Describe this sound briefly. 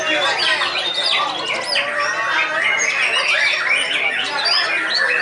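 Dense chorus of caged songbirds singing at once, with loud, rapid, overlapping trills, chirps and harsh calls that never pause. A young white-rumped shama is among the singers.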